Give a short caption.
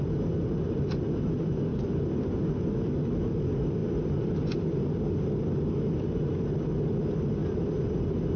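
Steady cabin roar inside an Airbus A220-300 airliner in flight, from its Pratt & Whitney PW1500G turbofans and the airflow over the fuselage, with a few faint clicks.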